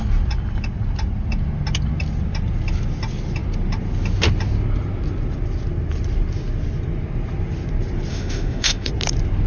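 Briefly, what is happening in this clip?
Steady low rumble of a RAM pickup truck driving, heard from inside the cab.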